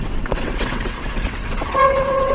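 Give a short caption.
Commencal Meta Cromoly steel hardtail mountain bike rolling fast over rough forest singletrack: a rattling, clattering ride with many sharp knocks from the bike.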